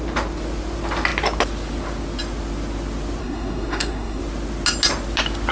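Small steel baking tools, tweezers and offset spatulas, clicking and clinking as they are handled: a few light clicks about one and a half seconds in, then a quick run of sharper clinks, the loudest, between about four and a half and five and a half seconds in.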